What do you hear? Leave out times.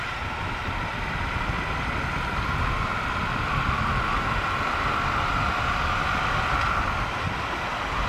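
Triumph Bonneville T120's 1200 cc parallel-twin engine running on the move, with wind buffeting the microphone.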